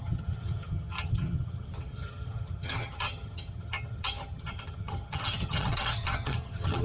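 Invidia N1 exhaust pipe being fitted by hand at its flange joint: irregular metallic clicks and clinks of the pipe and its bolt hardware, thickest in the second half, with a few dull knocks near the start.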